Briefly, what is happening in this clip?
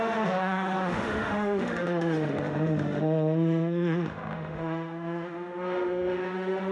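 Rally cars driven hard one after another. Each engine's pitch climbs and drops back with every gear change as the car accelerates past, and there are abrupt jumps where one car's pass gives way to the next.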